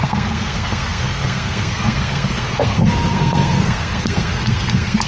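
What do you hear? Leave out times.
Light rain on forest foliage.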